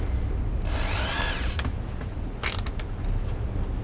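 Bosch cordless drill whirring briefly, its pitch rising and falling within under a second as the trigger is squeezed and released, then a short burst of ratcheting clicks from the chuck as the drill bit is fitted and tightened.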